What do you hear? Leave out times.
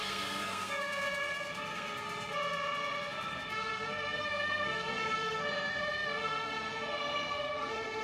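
Fire engines' two-tone sirens (German Martinshorn) sounding, alternating steadily between a high and a low note.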